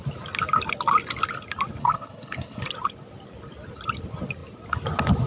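Seawater dripping in small plips, then louder splashing in shallow water from about five seconds in.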